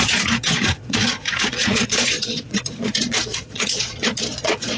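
Scissors snipping through brown pattern paper: a quick, irregular run of short snips with the paper rustling.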